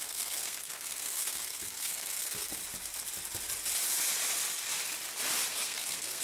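Plastic shrink-wrap crinkling and rustling as it is pulled and torn off a wrapped canvas print. It ends in a few light taps near the end.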